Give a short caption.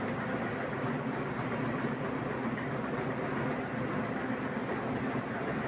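Large marine diesel engine running in a ship's engine room, loud and steady with a constant hum under dense machinery noise.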